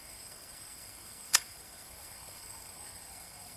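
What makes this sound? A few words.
crow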